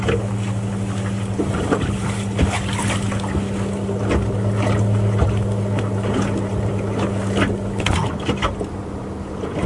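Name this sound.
boat engine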